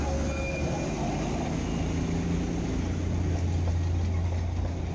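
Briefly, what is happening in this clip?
O scale model of a Darjeeling Himalayan Railway train running along the layout's track.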